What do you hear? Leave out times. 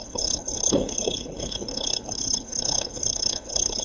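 Week-old blue tit nestlings begging inside the nest box: high-pitched chirping, rapidly repeated and continuous. There are a couple of soft knocks as the adult bird moves about in the box.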